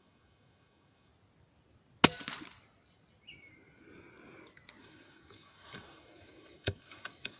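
A single shot from a P15 compressed-air rifle about one and a half seconds in: a sharp crack with a brief ringing tail. Faint rustling and a few sharp clicks follow.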